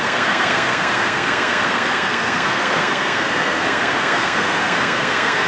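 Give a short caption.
Heavy rain pouring down: a loud, steady hiss that does not let up.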